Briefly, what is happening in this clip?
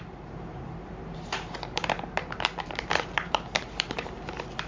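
Crinkling and rustling of a sealed plastic blind-box bag handled in the hands, a dense run of sharp, irregular crackles.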